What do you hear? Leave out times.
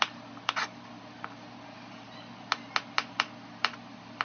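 Kitchen knife chopping banana on a plastic cutting board.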